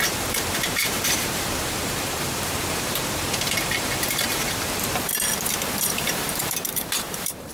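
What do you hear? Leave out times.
Scattered metallic clinks, clicks and light rattles of hand tools and parts being worked at a bicycle's rear hub and axle nuts, with a few sharper knocks.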